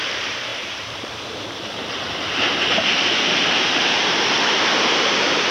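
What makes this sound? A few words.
ocean surf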